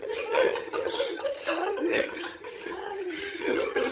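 A man chuckling and laughing in short, broken bursts, mixed with bits of speech.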